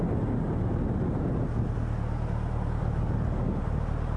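Motorcycle engine running steadily at an even, low pitch, with some noise over it.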